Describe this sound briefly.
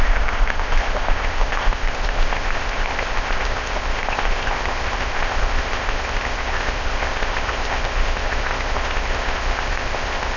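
Steady stream-like rushing of flowing water over a constant low hum, with a fast, even pulsing in loudness.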